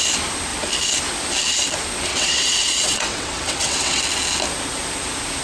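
Hot tip of an electric Styrofoam cutter drawn through a thick Styrofoam plate in short strokes, tracing lines. It makes a faint, soft scratching rasp that repeats about every half to one second, with a couple of faint clicks.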